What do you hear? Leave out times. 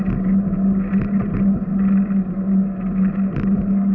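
Steady drone of a bicycle riding along a concrete path, with short knocks and rattles scattered through it.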